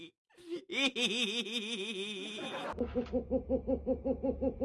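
Laughing: a wavering, pitched laugh, then after about three seconds a steady run of quick laughing pulses, about four a second, over a low hum.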